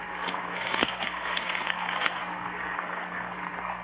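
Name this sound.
rooster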